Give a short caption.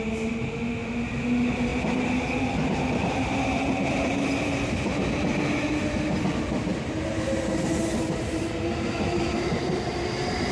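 E235 series 1000 electric train departing: its traction motors give a whine of several tones that rises slowly in pitch as the train gathers speed, over the rumble and clatter of its wheels on the rails.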